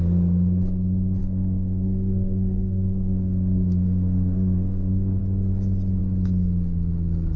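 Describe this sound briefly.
Audi S4 C4's turbocharged 2.2-litre five-cylinder (AAN 20V turbo engine) heard from inside the cabin on low boost, about 8 to 9 psi.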